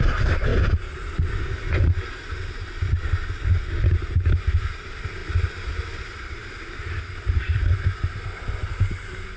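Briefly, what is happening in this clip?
High-pressure washer wand spraying water at a self-service car wash, a steady hiss under rumbling low buffets on the microphone.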